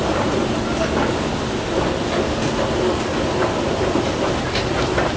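Escalator running, a steady mechanical rumble from the moving steps and drive.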